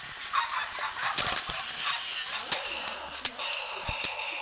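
Plastic toys being handled close to the microphone: a run of sharp knocks and clicks, about six in all, with a faint high steady tone in the second half.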